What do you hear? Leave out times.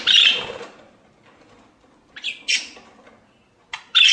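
Flock of sun conures screeching.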